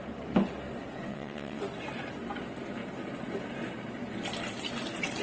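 Pot of dhal curry bubbling at a boil, with a single knock about half a second in.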